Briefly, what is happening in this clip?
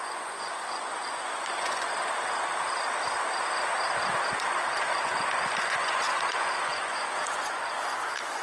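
Insects singing in summer grass.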